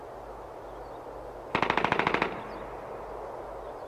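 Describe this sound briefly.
Machine-gun fire in rapid bursts.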